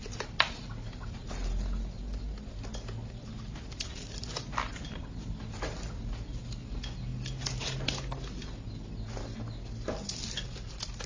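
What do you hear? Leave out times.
Hand-cranked areca nut husker with a metal head, turned steadily while its teeth tear and crack the husks off areca nuts, giving irregular clicks and snaps. Chickens cluck in the background.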